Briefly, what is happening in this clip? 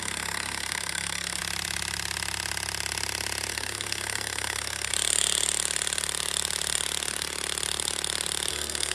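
Cordless impact wrench hammering steadily as it screws a 46-inch PE46-Hex helical earth anchor into gravel ground, with the tool's rattling growing louder in stretches.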